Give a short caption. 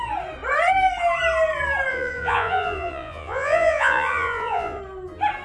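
A dog howling over and over.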